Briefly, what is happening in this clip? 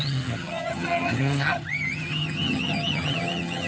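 Rally car engines revving hard and falling away again and again as cars brake, change gear and accelerate through a tight hairpin, with tyre squeal and skidding.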